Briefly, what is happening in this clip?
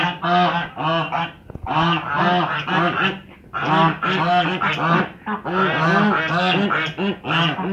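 Domestic grey geese honking over and over in loud, rapid bouts, with brief pauses in between.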